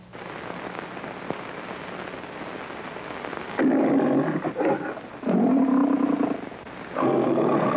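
MGM logo lion roaring three times, each roar about a second long, starting about three and a half seconds in. Before the roars there is only the steady hiss of an old optical film soundtrack.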